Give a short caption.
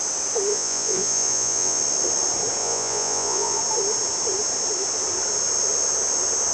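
Steady high-pitched shrilling of an insect chorus from crickets or cicadas.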